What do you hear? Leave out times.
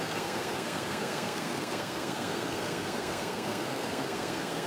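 Steady rush of flowing river water, broken by three very brief gaps.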